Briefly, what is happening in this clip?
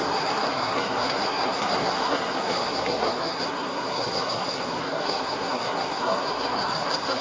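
A steady, broad rumble that slowly fades, like a passing train, with a high chirping in a fast, even pulse throughout.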